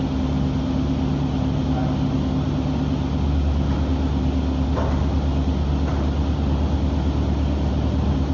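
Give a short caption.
Sliding-table panel saw running with a steady, loud drone and hum.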